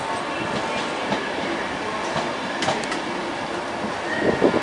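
Passenger train coaches rolling past at a station platform: a steady rumble with a few sharp clicks from the wheels over rail joints about three seconds in.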